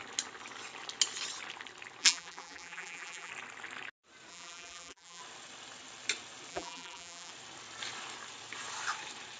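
An eggplant, potato and tomato curry sizzles in a steel kadai while a metal spoon stirs it, clinking and scraping sharply against the pan several times. The sound cuts out for about a second midway.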